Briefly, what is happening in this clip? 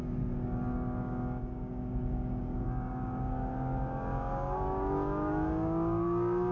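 Porsche 718 Cayman GT4 RS's 4.0-litre naturally aspirated flat-six, heard from inside the cabin at speed on track.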